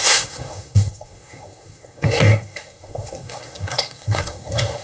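Salt poured from a box into a stainless steel pot of water with cubed eggplant, then the eggplant stirred with a spoon, water sloshing and the spoon knocking against the pot. The loudest knock comes about two and a half seconds in.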